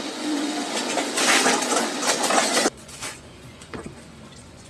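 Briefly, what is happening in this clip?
Scratchy rubbing and scraping by hand on a fibreglass flange, full of small clicks, as adhesive is worked along the edge of the crash-bulkhead lid opening.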